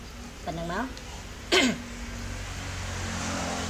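A person speaking in short fragments, with one short, loud vocal sound falling in pitch just before two seconds in, over a steady low background hum.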